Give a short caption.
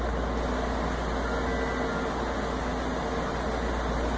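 Steady hiss with a low hum underneath, unchanging throughout, like a fan or other appliance running in the room; no distinct events.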